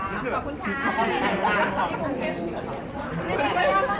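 Overlapping chatter of several voices talking at once, with no single clear speaker.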